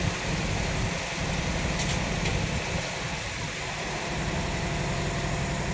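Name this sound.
truck engine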